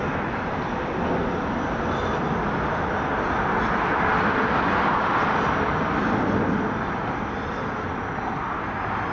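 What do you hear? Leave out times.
Steady noise of a Bombardier R142 subway train running away along elevated steel tracks, blended with the hum of expressway traffic.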